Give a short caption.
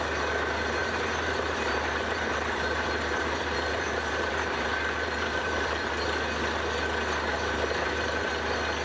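Truck-mounted borewell drilling rig running steadily, its diesel engine and air compressor giving a continuous low drone with a steady high whine over it.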